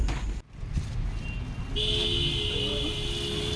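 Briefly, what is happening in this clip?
Hot oil sizzling as food deep-fries.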